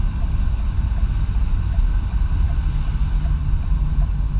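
Car driving at highway speed: a steady low rumble of road and wind noise that eases off near the end.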